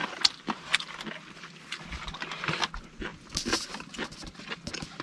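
Irregular soft clicks and crinkles of a shared meal eaten by hand: fingers working in plastic bags and foam food boxes.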